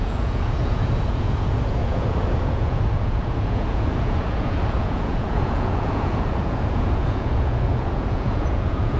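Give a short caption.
Steady road and traffic noise from a car driving along a city road: a constant deep rumble of tyres and engine.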